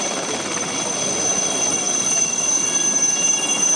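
SA 316B Alouette III helicopter hovering low: its Turbomeca Artouste turboshaft gives a steady high whine over the rotor's dense, even noise.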